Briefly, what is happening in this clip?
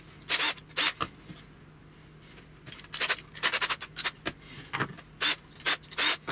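Laminated plywood pieces being hand-sanded along their edges: short runs of quick rasping strokes with pauses between.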